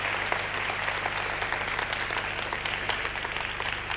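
Audience applauding, many hands clapping at once and thinning a little toward the end.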